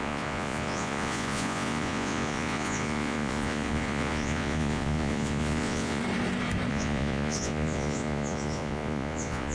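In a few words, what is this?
traffic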